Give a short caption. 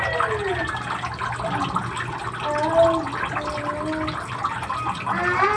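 Indistinct voices in the background over a steady hiss.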